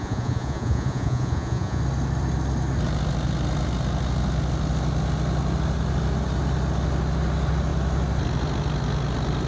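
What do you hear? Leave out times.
Tractor diesel engine running steadily under load, driving a belt-powered wheat thresher whose drum runs along with it. The mix shifts abruptly a few times.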